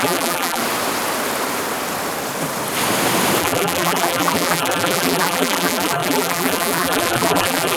Soundscapes > Nature
SeaShore Wave 1
wave, seashore